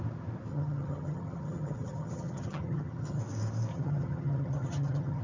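Masking tape being peeled slowly off paper: soft, scratchy crackling, strongest from about one to three seconds in and again near the end, over a steady low hum.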